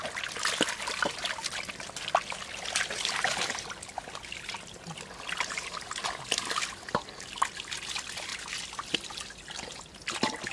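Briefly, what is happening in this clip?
Shallow water splashing and trickling in small, irregular bursts, with sharp little clicks and slaps in between.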